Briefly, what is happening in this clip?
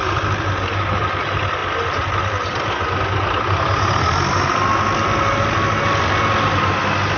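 Diesel engines of several Belarus 510 tractors running steadily as they work in the sand.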